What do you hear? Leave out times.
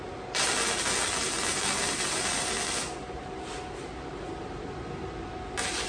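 Arc welder crackling and hissing in two runs.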